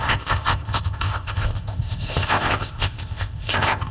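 A paper envelope being handled and opened: irregular rustling and scraping of paper, with a steady low hum underneath.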